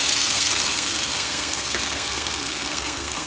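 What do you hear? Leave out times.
Wet ground ridge-gourd-peel paste sizzling as it goes into hot mustard oil in a kadai, a steady frying hiss that gradually dies down as the paste covers the oil.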